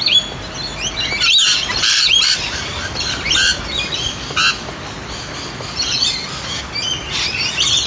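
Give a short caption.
Rainbow lorikeets calling.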